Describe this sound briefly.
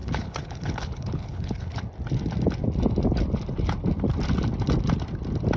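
Wind buffeting a phone microphone: a loud, uneven low rumble with gusty bumps throughout.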